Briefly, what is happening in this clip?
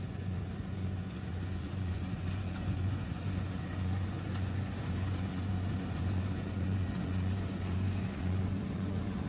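Kubota rice combine harvester running steadily as it cuts and threshes rice, its diesel engine hum overlaid by a hiss that grows louder as the machine comes closer.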